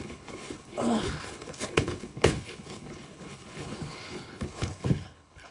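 Cardboard shipping box being opened and handled: flaps and packing rustling, with several sharp knocks and taps, the loudest about two seconds in.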